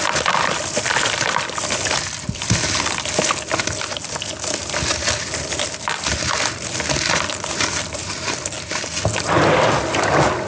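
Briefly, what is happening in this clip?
Grainy charcoal cakes crumbled and squeezed by hand over a tub of water: a continuous run of gritty crunches and crackles as the lumps break apart, with crumbs dropping into the water.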